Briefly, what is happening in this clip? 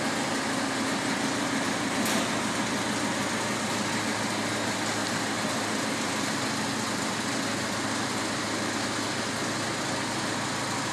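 Diesel engine of a Manitou telescopic handler running steadily as the machine moves off.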